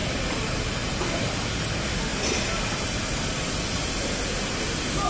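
Steady hissing workshop noise, with a faint click about two and a half seconds in and another brief sound near the end.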